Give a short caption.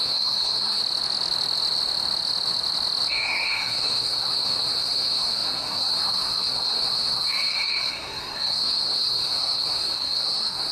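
Night-time insect chorus.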